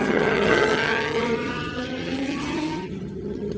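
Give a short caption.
Kawasaki H2R's supercharged inline-four, breathing through a Vandemon aftermarket exhaust, pulling hard under acceleration.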